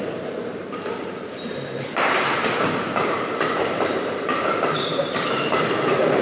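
Badminton rally: a sharp racket hit on the shuttlecock about one and a half seconds in, then a string of further hits and short shoe squeaks on the court floor, over a low murmur from the hall.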